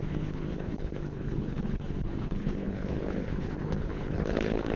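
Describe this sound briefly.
Yamaha NMAX scooter's engine running under way over a steady low rumble. Its pitch rises several times as it accelerates.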